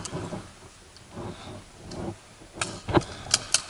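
Paintball markers firing: a quick string of sharp pops, about five a second, starting nearly three seconds in, with a couple of duller thumps among them.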